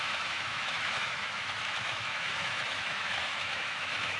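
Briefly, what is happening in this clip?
OO-gauge model train rolling past on the layout's track, a rake of loaded coal hopper wagons: a steady rumble and hiss of small metal wheels running on the rails.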